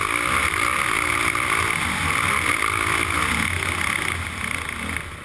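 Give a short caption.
Four-stroke racing quad's engine from on board, revving up and down under hard throttle.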